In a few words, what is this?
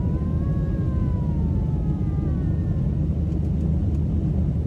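airplane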